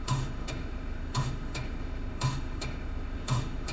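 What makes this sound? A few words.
crossing bell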